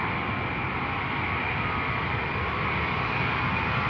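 KC-10 Extender's three General Electric CF6 turbofan engines running at takeoff thrust during the takeoff roll: steady jet noise with a high whine.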